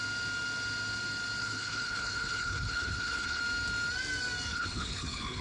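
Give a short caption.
Narrowboat's electric drive motor, running unloaded with its drive shaft disconnected, gives a high steady whine at a constant throttle setting.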